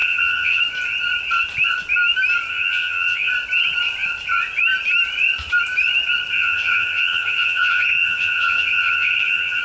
At dusk, the Coqui frogs — an invasive species from Pure Rico — begin peeping. It’s the males who make this sound. They make a low ‘CO’ then a high pitched ‘QUI!’ at a fairly earsplitting volume (>100dB). The ‘CO’ means, “Hey other frog dudes, stay away, this is my turf” and the ‘QUI’ means, “Heyyyy ladies….” Recorded in MS stereo using an android phone and a zoom AM7 USB microphone / preamp.
9 June 2022, 20:00